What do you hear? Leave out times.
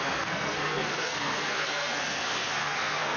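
Ice rink ambience during a hockey game: a steady, even hiss with a faint low hum underneath.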